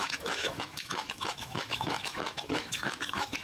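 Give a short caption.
Close-miked chewing of tobiko (flying fish roe) with peanuts and garlic in sauce: a dense, continuous run of small crackles, pops and crunches.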